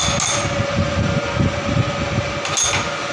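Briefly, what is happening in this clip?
Small milling machine's electric motor running steadily, a constant hum over a low rumble. A few short, sharp clicks cut through it.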